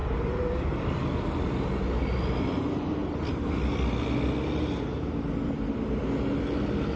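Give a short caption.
Highway traffic driving past close by: trucks and cars with their engines running, the engine notes rising and falling as each vehicle passes, over steady tyre and road noise.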